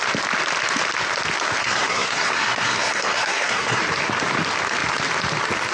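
A large audience applauding steadily, many hand claps blending together.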